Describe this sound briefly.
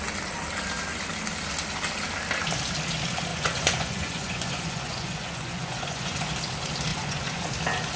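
Pieces of goat udder deep-frying in a pot of oil: a steady sizzle full of fine crackles and occasional sharper pops.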